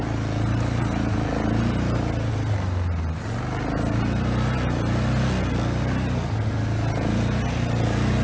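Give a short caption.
ATV engine running under throttle.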